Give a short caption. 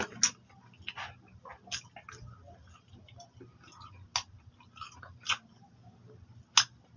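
A person chewing and biting fried chicken, with many short sharp clicks and mouth sounds at irregular intervals.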